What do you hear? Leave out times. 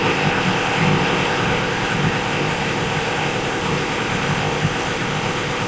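Malinovka Smart Chef electric home autoclave running just after its program has started: a steady electrical hum with a faint even tone.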